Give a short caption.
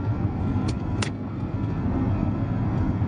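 Steady cabin noise of an Airbus A380 in cruise: a low hum with a constant rush of airflow.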